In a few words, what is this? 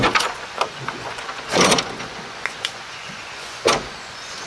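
shovel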